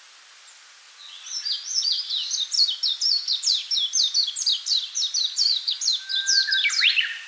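A bird singing: a long, fast run of short, high, falling notes, about four a second, starting about a second in.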